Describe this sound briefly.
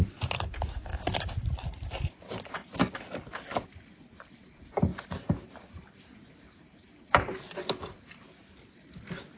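Knife and cleaver work on a large raw fish on a wooden cutting board: irregular knocks of the blade against the wood and wet handling of the fish flesh.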